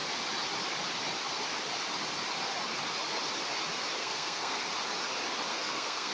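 Waterfall: water cascading down stepped rock into a pool, a steady, even rushing noise.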